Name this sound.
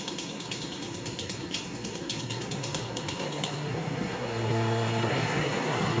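lovebird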